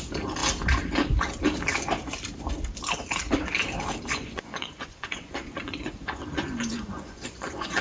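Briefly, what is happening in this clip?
A person biting and chewing crisp air-fried homemade potato fries, close to the microphone.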